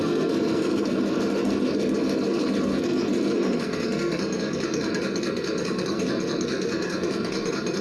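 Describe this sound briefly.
A 1/10 scale RC crawler truck running as it crawls over rock, giving a steady engine-like drone.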